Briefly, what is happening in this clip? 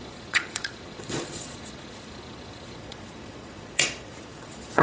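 Handling noises of small objects at a workbench.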